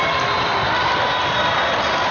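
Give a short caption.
Echoing din of a busy volleyball tournament hall with many courts: a steady hubbub of players' and spectators' voices, with volleyballs being struck and bouncing on the courts.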